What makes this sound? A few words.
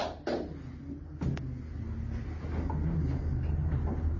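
applause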